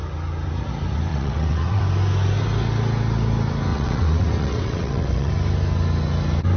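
Zero-turn riding lawn mower's engine running steadily as it drives across the grass, getting louder about one and a half seconds in. A sharp click and a jump in level come just before the end.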